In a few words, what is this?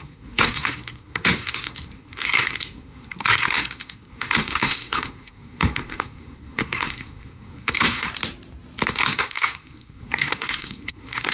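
slime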